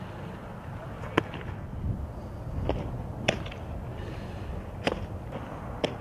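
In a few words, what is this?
softball mitt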